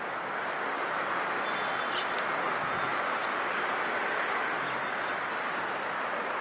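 Steady rushing roar of an Airbus A321neo airliner's jet engines as it flies past on approach with its landing gear down, holding an even level throughout.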